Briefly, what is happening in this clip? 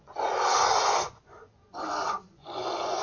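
A bear vocalizing.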